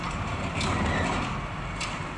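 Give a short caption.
Wheelie bin being emptied by hand into the rear hopper of a rubbish truck.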